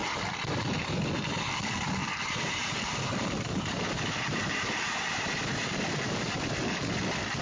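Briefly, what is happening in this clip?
Kerala temple-festival fireworks (vedikettu) firing in a dense barrage: a rapid string of firecracker bangs and crackles running together into one loud, continuous din.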